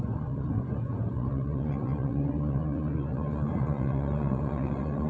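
Diesel engine of a fully loaded lorry running steadily on the move, heard from inside the cab as a low rumble mixed with road noise.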